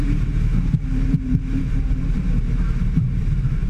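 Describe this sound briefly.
A vehicle travelling at road speed: steady engine and road rumble, with wind buffeting the microphone.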